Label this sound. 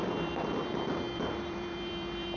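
firecrackers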